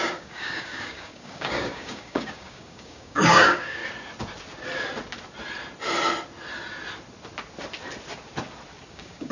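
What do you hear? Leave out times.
A man breathing hard through back-to-back burpees, deep in a long, exhausting set.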